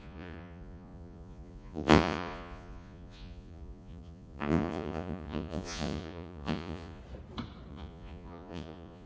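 Hands and a tool working at the plastic front wheel-arch liner of a Mercedes A-Class (W177) while a screw behind it is taken out. A sharp knock sounds about one and a half seconds in, then irregular scraping and clicking of the plastic from about five seconds on.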